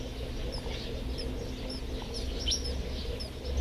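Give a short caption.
Sparrows chirping in a nestbox: a steady run of short, high, thin chirps with a few louder calls.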